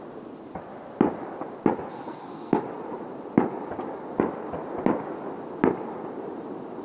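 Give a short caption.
Aerial firework shells bursting.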